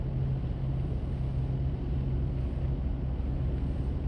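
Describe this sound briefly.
An engine running steadily at idle, with wind on the microphone.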